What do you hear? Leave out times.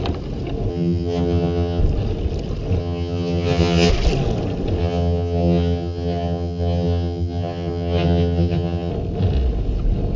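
Small boat's outboard motor running in gear at trolling speed, a steady low rumble, with wind gusting on the microphone now and then.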